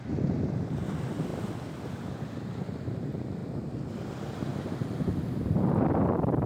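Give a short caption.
Wind buffeting the microphone over small waves washing onto a pebble beach.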